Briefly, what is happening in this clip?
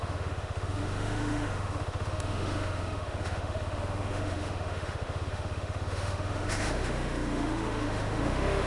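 KTM 390 Adventure's single-cylinder engine running as the motorcycle is ridden, its speed rising and falling a little a couple of times.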